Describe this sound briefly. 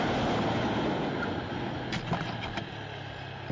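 Wind and engine noise from a TVS Apache RTR 200 4V motorcycle slowing down from high speed, the rushing fading steadily.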